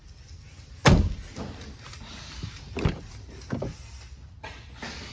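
Mercedes W210 E55 AMG car doors: one loud solid thud about a second in, then two lighter clunks at about three and three and a half seconds in.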